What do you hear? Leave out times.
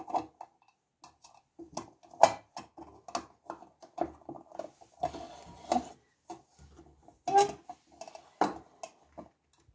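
Small metal rivet pins clicking and knocking against the engraved metal caviar dish as they are fitted into its hinges.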